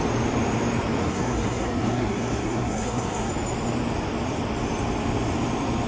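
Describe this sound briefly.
N700-series Shinkansen train rolling along the platform and slowing as it pulls in.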